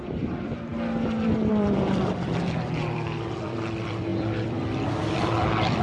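Extra 330L aerobatic plane's six-cylinder engine and propeller droning overhead as it climbs, its pitch dropping about one and a half seconds in and then holding steady.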